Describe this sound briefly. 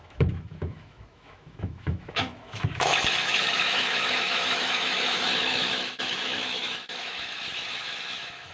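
Electric needle gun hammering rust off the steel hull plating of a sailboat. After a few knocks.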